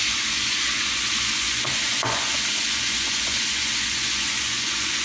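Ground beef and minced garlic sizzling steadily in a nonstick frying pan while a wooden spoon stirs and breaks up the meat. Two sharp knocks come near the middle, the second louder.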